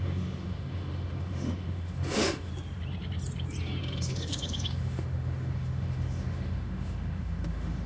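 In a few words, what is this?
bird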